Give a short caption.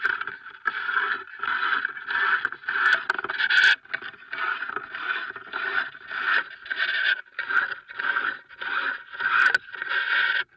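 Handling noise of a 9 m telescopic carbon fishing-rod pole carrying the camera as it is extended and raised.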